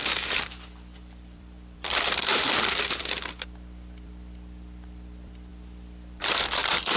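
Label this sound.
plastic bag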